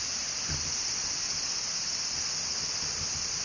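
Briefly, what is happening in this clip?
Cicadas droning in a steady, high-pitched summer chorus that slowly fades, with a few faint clicks of footsteps along the path.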